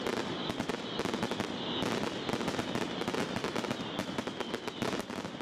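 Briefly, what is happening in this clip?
Fireworks display: a fast, unbroken run of bangs and crackling from many shells and rising comets.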